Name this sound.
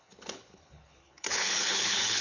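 blender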